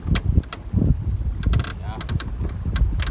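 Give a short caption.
Wind buffeting the microphone in gusts, with chop slapping against a small boat's hull.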